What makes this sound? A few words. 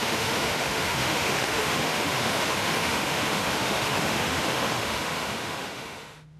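waterfall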